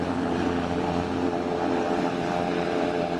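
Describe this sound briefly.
Pilatus PC-12's single turboprop engine and propeller idling with a steady, even hum while the aircraft stands on the ramp.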